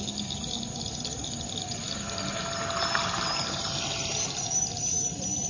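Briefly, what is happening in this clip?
Radio-controlled jet boat's brushless electric motor and turbo jet unit running on a pond, heard as a high whine over chirring insects.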